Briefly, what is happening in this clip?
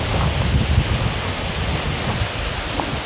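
Outdoor background noise in a grass field.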